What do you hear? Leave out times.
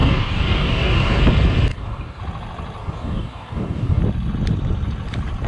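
Motorcycle riding at speed, its engine and road noise mixed with loud wind rushing and buffeting on the camera microphone.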